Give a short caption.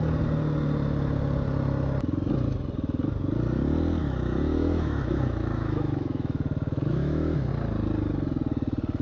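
2018 KTM 350 EXC-F's single-cylinder four-stroke engine running at a steady pitch.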